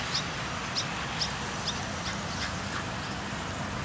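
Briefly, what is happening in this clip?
Swallows calling as they fly low over the grass.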